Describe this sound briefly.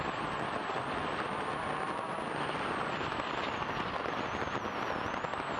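Off-road desert race car driving fast over a rough dirt track, heard from onboard: a loud, steady mix of engine and road noise.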